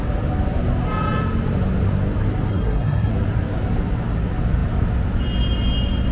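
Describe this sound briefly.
City street traffic at a crossing: cars and a bus driving past, with steady engine and tyre rumble.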